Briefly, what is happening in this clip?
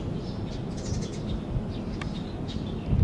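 Small birds chirping over and over in short high calls, over a steady low hum of background noise.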